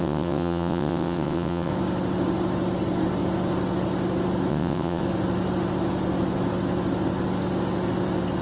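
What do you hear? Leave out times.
Steady low machinery drone, unchanging throughout, with a constant low hum under a wash of noise.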